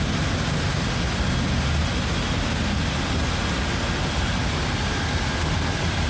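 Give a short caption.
Steady city traffic noise: a low rumble of vehicles on the street.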